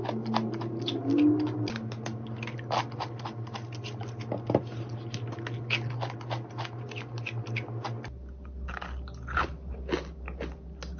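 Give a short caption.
A person biting and chewing a crisp, crumbly cookie close to the microphone: a dense run of small crunches and chewing sounds.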